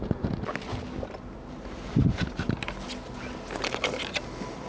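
Footsteps and rustling of brambles and dry twigs as someone pushes through undergrowth, with crisp crackling around four seconds in. A dull thump about two seconds in is the loudest sound.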